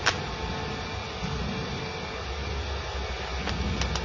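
Steady hiss with one sharp click about a quarter of a second in and a few fainter clicks near the end.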